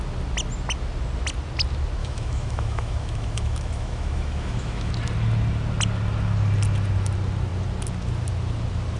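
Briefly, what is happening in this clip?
American red squirrel eating seeds.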